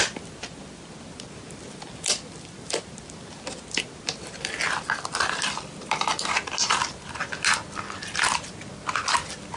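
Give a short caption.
Sharp clicks as a small eyeshadow case is handled and opened.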